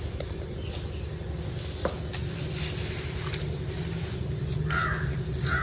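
A crow cawing twice near the end, over a steady low background hum.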